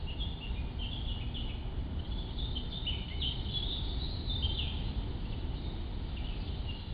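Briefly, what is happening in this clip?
Small songbirds singing, many quick high chirping notes coming in bursts, over a steady low rumble.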